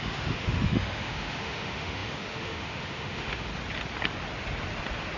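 Steady rustle of wind through garden foliage, with a couple of soft rustles about half a second in as granular blood, fish and bone fertiliser is tipped from a metal shovel around courgette plants.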